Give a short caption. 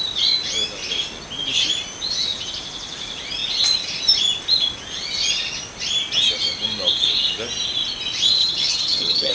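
Many caged European goldfinches singing at once: a dense, continuous twittering of quick chirps and trills.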